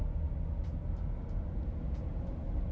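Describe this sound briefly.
Stock Ford 6.7L Power Stroke V8 turbodiesel at full throttle, heard from inside the cab as the truck accelerates hard from 30 to 80 mph. A deep steady rumble.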